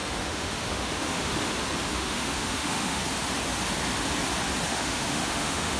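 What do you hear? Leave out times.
The Una river's white-water rapids, water pouring over rock ledges in a steady, unbroken rush.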